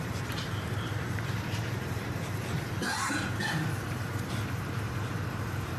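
A short, cough-like burst of breath about two and a half seconds in, with a smaller one just after it, over a steady low hum.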